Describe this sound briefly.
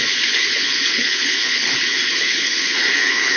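Kitchen tap running in a steady stream for rinsing vegetables.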